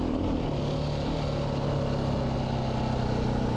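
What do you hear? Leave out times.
KTM 400 EXC four-stroke single-cylinder dirt-bike engine running under way, its pitch rising and falling over and over with throttle and gear changes.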